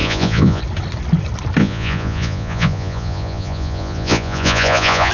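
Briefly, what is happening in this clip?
Hands groping through shallow muddy water.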